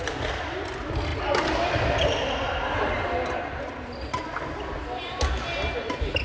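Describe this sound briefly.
Badminton rally sounds on a wooden gym floor: rackets hitting shuttlecocks with short sharp clicks, sneakers squeaking on the boards now and then, and players' voices in the hall.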